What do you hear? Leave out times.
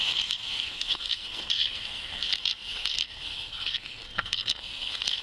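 Dry fallen leaves rustling and crunching as a boxer puppy bounds through a leaf pile.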